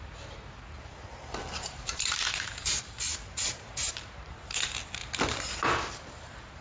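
Aerosol spray paint can hissing in about eight short bursts over roughly four seconds: a slightly longer spray first, then a run of quick puffs.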